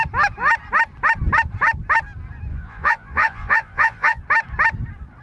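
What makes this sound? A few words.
goose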